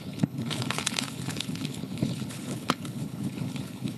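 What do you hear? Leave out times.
Wood campfire crackling, with sharp pops and snaps scattered irregularly throughout.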